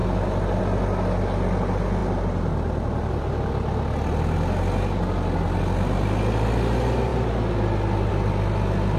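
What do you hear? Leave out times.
HMT 5911 tractor's diesel engine running steadily while it pulls a heavily loaded trailer slowly forward. Its pitch rises and falls slightly a few times.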